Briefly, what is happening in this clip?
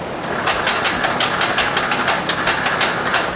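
An engine running.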